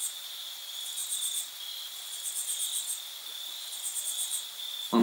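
Crickets chirping faintly in short pulsed trills that recur about every second and a half, over a steady high-pitched tone. A brief voice sound comes near the end.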